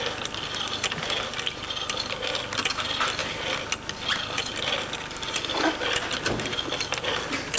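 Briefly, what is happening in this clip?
A handmade kinetic object of wood, wire and cork, clicking and rattling continuously and irregularly as its mechanism moves.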